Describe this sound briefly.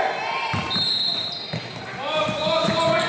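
Basketball game in an echoing gym: the ball bouncing on the hardwood floor over a steady mix of people shouting and calling out.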